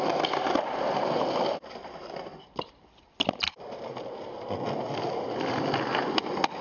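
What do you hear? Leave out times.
Skateboard wheels rolling on hard, smooth ground, broken by sharp clacks of the board popping and landing.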